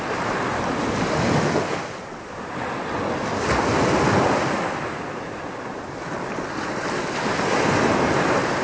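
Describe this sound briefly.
Small ocean waves breaking and washing up a sandy beach.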